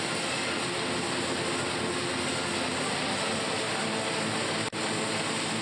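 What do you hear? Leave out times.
Loud, steady roar of spectators in an indoor swimming arena during a butterfly race.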